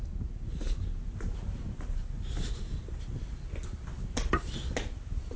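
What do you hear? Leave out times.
Footsteps on a walk, a scatter of short clicks and knocks at uneven spacing, over a steady low rumble.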